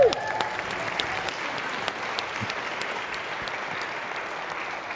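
Congregation applauding, a dense patter of many hands clapping that slowly dies down toward the end. A single voice calls out briefly at the very start.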